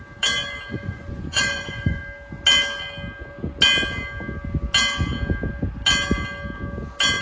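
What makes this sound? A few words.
crossing bell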